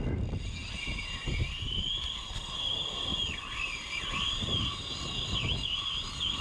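Strong wind buffeting the microphone over breaking surf. About half a second in, a high wavering whine starts and holds, rising and dipping in pitch, until just past the end.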